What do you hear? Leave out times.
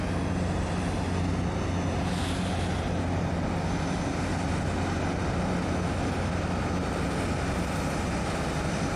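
A steady low engine drone.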